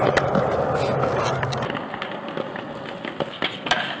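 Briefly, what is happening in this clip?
Skateboard wheels rolling on concrete, with repeated sharp pops and clacks of the board during flatground tricks and landings.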